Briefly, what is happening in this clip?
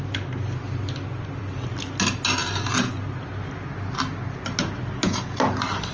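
A metal spatula stirring thick chicken curry in a large metal pot: irregular clinks and scrapes against the pot's side and bottom. A steady low hum runs underneath.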